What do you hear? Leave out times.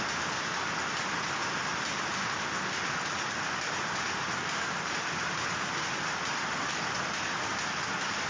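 Powerlooms running: a dense, steady mechanical clatter with no single beat standing out.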